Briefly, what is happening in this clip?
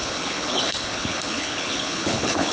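Shallow stream water running, with scattered splashes and a handful of sharp knocks at irregular moments as a man wades and feels among the rocks for fish by hand.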